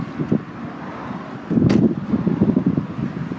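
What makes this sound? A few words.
wind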